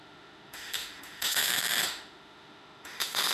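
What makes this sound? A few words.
belt grinder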